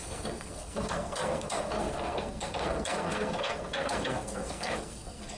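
A quick run of scrapes, knocks and rustles as heavy woven sacks of ginger are handled and loaded onto a truck, busiest in the middle and thinning out near the end.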